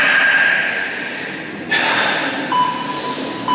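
A man breathing out hard twice, out of breath from exertion. About two and a half seconds in, an interval timer starts beeping about once a second.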